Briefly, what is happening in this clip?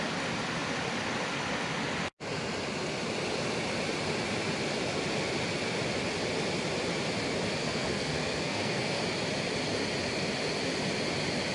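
Rocky gorge stream rushing over stones and small cascades, a steady even rush of water.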